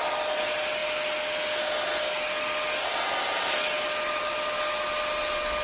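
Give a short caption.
Parlux 3500 hair dryer blowing steadily, a rush of air with a steady whine from its fan.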